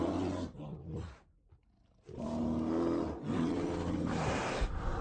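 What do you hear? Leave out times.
Big cat roaring.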